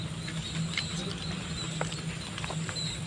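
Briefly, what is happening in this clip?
A person eating cooked land snail (bekicot) in spicy-sweet sauce: small, scattered mouth clicks and smacks as he sucks the snail from its shell and chews, over a steady low hum.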